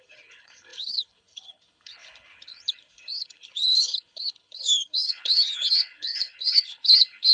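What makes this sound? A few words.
baby pigeon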